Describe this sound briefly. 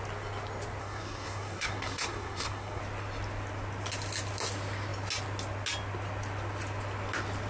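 Forks and spoons clinking and scraping on china plates as people eat, in sharp, irregular clinks scattered throughout.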